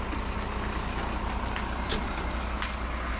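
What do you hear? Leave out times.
Heavy vehicle engine running steadily with a low rumble, with a few light clicks or knocks over it.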